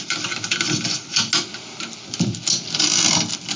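Handling noise of a braided-sleeve cable being pulled out of the channel in an aluminium extrusion rail: scattered small clicks and scrapes, with a longer rustle about two and a half seconds in.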